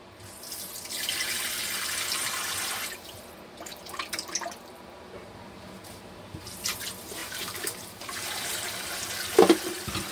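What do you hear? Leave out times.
Dishes washed by hand in a stainless steel sink: the tap runs in spells over the cups and plates, with clinks and a few sharp knocks of ceramic and cutlery against each other and the sink.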